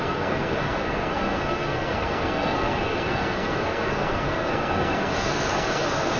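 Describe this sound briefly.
Jet airliner noise: a Boeing 787-8's engines and its rollout down a wet runway make a loud, steady rushing sound, with a few dull low thumps.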